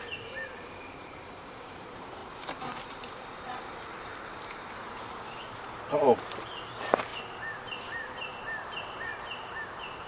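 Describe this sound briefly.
Steady high-pitched insect chorus in the background.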